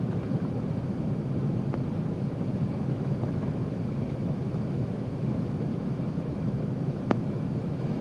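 Steady cabin roar inside an Airbus A380-861 on approach with its flaps extended: engine and airflow noise heard from a window seat over the wing, from its Engine Alliance GP7200 engines. A single sharp click stands out about seven seconds in.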